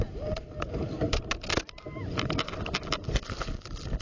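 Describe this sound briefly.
Water-ride boat cresting the lift and dropping down the chute: rattling and clattering knocks over a rumble, with brief shouts from the riders.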